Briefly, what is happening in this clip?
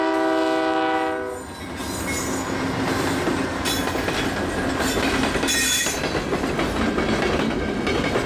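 GE C44-9W freight locomotive sounding its Nathan K3L three-chime air horn as it approaches.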